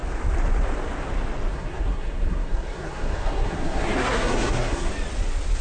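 Ocean surf: waves washing in over a steady low rumble, with one wave breaking louder about four seconds in.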